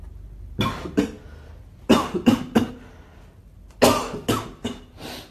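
A man coughing in three fits of two to four sharp coughs each, the loudest fit about four seconds in.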